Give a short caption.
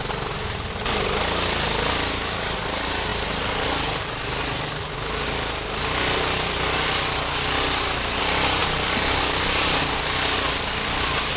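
Quad ATV engine running under way over a rough, rocky trail, the sound wavering with the ground and a few brief louder knocks along the way.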